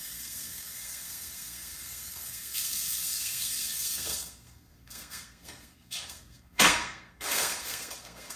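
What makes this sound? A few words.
faucet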